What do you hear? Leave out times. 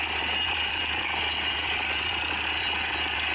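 Truck-mounted borewell drilling rig running steadily, compressed air blasting water and slurry up out of the bore, over the deep, constant hum of the rig's engine and compressor.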